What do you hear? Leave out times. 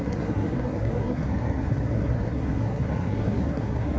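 Steady engine and tyre noise inside a vehicle cruising on a motorway, a low rumble that holds even throughout.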